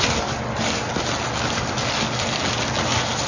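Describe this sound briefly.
Metallic foil gift wrap crinkling and rustling as hands fold and press it into place.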